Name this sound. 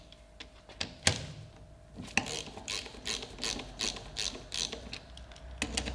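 ratchet wrench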